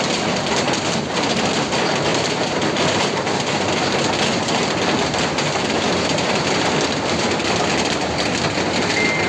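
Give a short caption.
Steady rain falling: an even, continuous hiss of water with no breaks.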